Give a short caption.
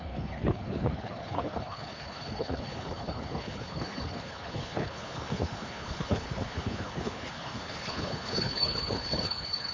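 A train running through the station.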